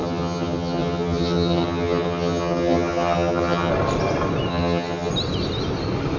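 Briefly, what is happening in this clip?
The viral "strange sounds" hoax groan, a low, drawn-out, trumpet-like moaning note, mixed in faint as if coming from far off.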